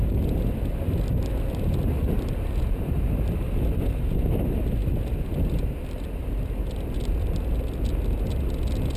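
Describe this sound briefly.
A car rolling slowly down a rough, grooved concrete mountain track: a steady low rumble of the tyres and body on the uneven surface, with scattered small clicks and crackles from grit under the wheels.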